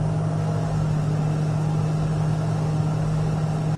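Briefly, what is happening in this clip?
Blender motor of a Monsieur Cuisine Connect kitchen robot running steadily while puréeing soup in its steel jug.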